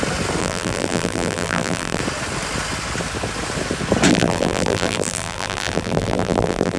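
Small excavator's diesel engine running under load, with several sharp knocks from about three and a half seconds in, the first the loudest, as the bucket knocks against the steel barge.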